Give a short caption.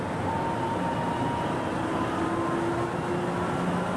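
Kanazawa Seaside Line 2000-series rubber-tyred automated train running, heard from inside the car.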